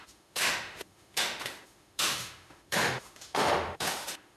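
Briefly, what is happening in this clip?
Paper envelopes and cardboard mailers tossed one after another onto a hard tabletop.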